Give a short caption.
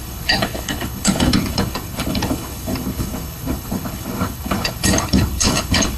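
Light metallic clicks and taps of a steel bracket, nut plate and bolt being handled and a bolt threaded in by hand.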